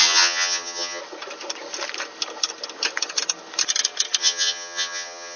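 Clusters of rapid, light metallic ticks and clicks from a case fan being fastened into a steel PC case with screws, the densest runs about three and a half and four and a half seconds in.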